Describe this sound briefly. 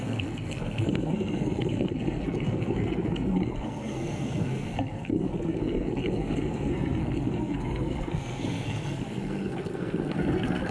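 Underwater sound of a scuba dive picked up through a camera housing: a steady muffled rumble.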